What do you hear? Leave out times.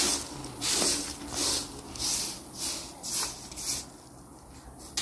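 Short straw hand broom sweeping dusty ground.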